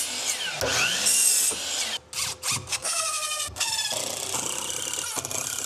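DeWalt sliding miter saw cutting through a wooden board, in short loud bursts with the blade whining and winding down between cuts. A short laugh comes in early on.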